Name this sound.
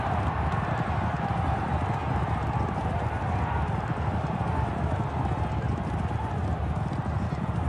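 horse hooves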